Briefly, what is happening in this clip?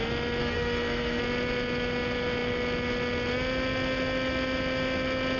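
Electric motor and propeller of a Skywalker 1880 FPV plane in flight, heard from the onboard camera: a steady whine over a rush of wind.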